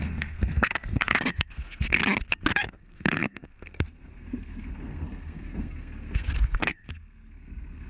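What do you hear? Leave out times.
Toyota HJ61 Land Cruiser's 12H-T six-cylinder turbo diesel running steadily under load as it drives through mud, with tyre and mud noise.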